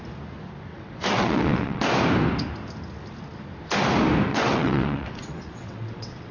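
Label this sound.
gunshot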